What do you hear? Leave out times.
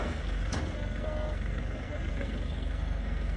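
An engine running steadily with a low rumble.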